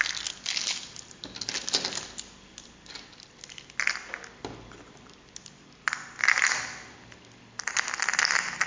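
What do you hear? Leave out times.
Thin clear plastic candy wrapper crinkling as fingers squeeze and work it, in long bursts with short pauses.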